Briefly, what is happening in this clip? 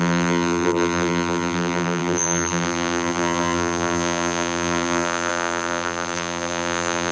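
Road traffic: motor vehicles running, with a short horn toot.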